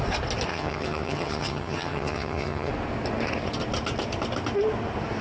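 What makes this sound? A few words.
dog claws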